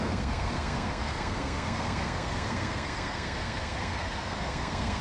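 Tōkaidō Shinkansen bullet train passing through the station at speed without stopping. A steady, loud rush of air and rail noise.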